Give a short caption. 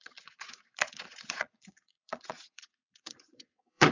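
Foil trading-card packs being handled, with scattered small clicks and rustles.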